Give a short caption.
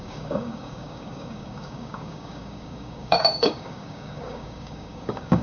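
Porcelain teaware clinking and knocking as tea is made in a kyusu teapot: a few light knocks.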